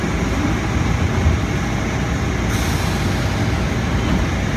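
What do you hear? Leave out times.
Electric commuter train moving along the station platform: a steady low rumble of wheels on rails and running gear, with two sharp clacks late on.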